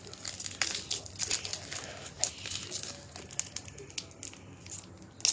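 Foil wrapper of a Pokémon card booster pack crinkling as it is handled and worked open by hand, in irregular sharp crackles, busier in the first half, with one louder crackle near the end.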